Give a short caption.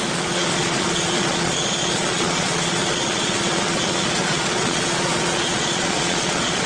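Gasoline engine of a portable band saw mill running at a steady speed.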